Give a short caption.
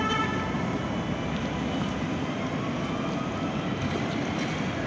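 A T2 tram pulls away from the stop, and its traction motors give a whine that rises steadily in pitch as it gathers speed.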